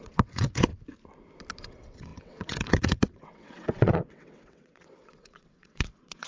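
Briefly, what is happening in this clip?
Painted crayfish shell cracking and crunching as it is split and pried apart, with scraping between the cracks.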